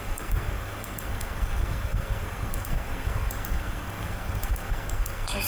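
Computer mouse clicking irregularly, a dozen or so clicks, several in quick pairs, as letters are picked one at a time.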